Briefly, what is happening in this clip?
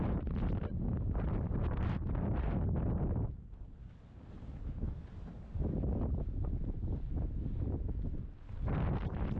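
Wind buffeting the microphone of a skier's camera during a fast descent, with skis scraping through chopped-up snow in repeated surges as the skier turns.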